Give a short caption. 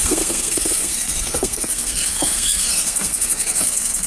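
Steady high, pulsing insect buzzing in the background.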